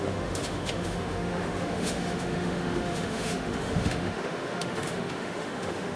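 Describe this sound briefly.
Light clicks and scrapes of a metal spoon against a banana-leaf rice wrap, with eating sounds, over a steady low background hum.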